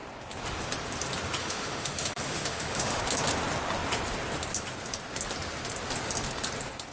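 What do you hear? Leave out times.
Recorded rain on a porch: many separate raindrops dripping and ticking, layered over a steady rain hiss.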